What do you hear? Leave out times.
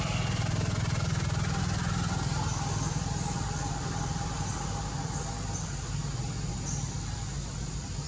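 Engines of road vehicles passing by over a steady low rumble.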